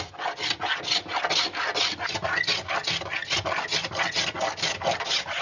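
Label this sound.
paint scraper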